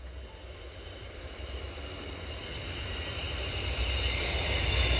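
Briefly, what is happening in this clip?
A GKB Stadler GTW diesel multiple unit passing on the line.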